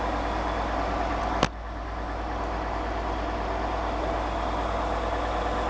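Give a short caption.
Diesel engine of a truck-mounted core drilling rig running steadily at constant speed.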